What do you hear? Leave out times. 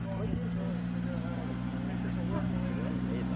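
A Nissan GT-R Nismo's twin-turbo V6 running at low speed as the car creeps by, a steady low engine drone with no revving.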